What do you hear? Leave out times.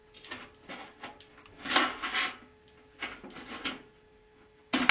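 Hand-held aviation tin snips cutting thin sheet metal.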